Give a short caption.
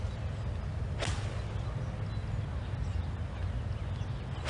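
Golf iron striking balls off the turf.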